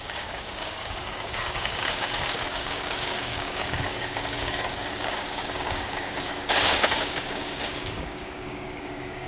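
Parking-lot traffic noise: a vehicle going by in a steady rush that swells and fades, with a short louder burst of noise about six seconds in.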